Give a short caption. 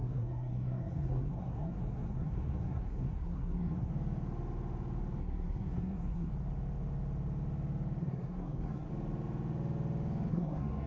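A 2019 Ford Mustang GT's 5.0-litre V8, stationary in Park, revved in steps and held at each one, climbing toward about 3,000 rpm. This is a step-rev data-logging test of its E85 tune.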